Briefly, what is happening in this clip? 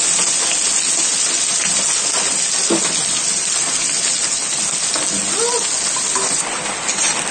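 Sliced onions frying in hot oil in an iron kadai: a steady, loud sizzle, with scrapes and taps of a metal spatula stirring them against the pan. The sizzle slowly dies down.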